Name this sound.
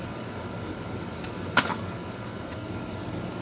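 hum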